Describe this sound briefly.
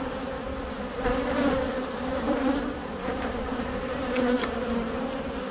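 Honey bees buzzing in large numbers around an opened hive: a steady hum that swells now and then as bees fly close past the microphone.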